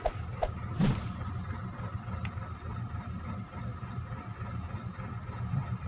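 Three sharp clicks in the first second or so, then a truck engine idling steadily, heard from inside the cab.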